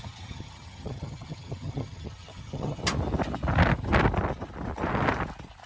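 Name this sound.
footsteps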